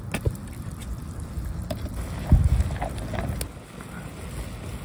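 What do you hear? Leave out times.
Wood fire crackling in a camp stove, with scattered sharp pops and snaps, beneath a mess tin of soup coming to the boil.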